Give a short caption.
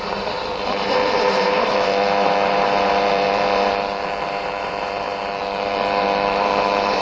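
AM radio tuned between medium-wave stations.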